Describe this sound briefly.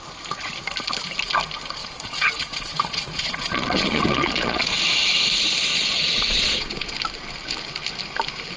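Scuba diver breathing through a regulator underwater.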